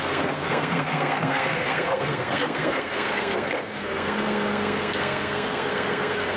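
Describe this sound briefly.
Hidromek backhoe loader's diesel engine running steadily under load as its bucket digs a trench.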